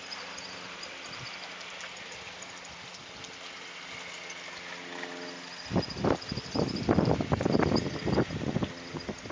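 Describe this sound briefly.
A 7mm-scale model diesel locomotive hauling goods wagons on an outdoor track: a steady motor hum, with a thin high squeal that comes and goes.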